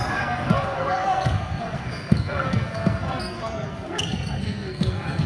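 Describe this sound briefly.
Basketballs bouncing on a hardwood gym court, with many short sharp thuds, under indistinct voices of players and spectators echoing through a large hall.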